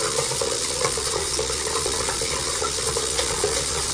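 A faucet running steadily into a sink while dishes are washed, with a few faint clicks.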